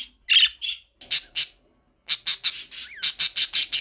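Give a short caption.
Budgerigars calling.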